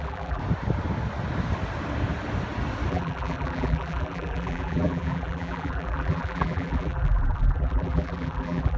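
Steady rumble of highway traffic and idling vehicles with wind buffeting the microphone, and a heavy gust hitting the microphone near the end.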